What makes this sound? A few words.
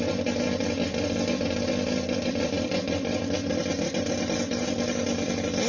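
rotary engine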